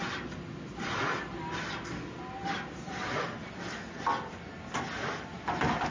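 Philips Topaz SMT pick-and-place machine running, its placement head and gantry moving with a whirring, hissing swell about once a second.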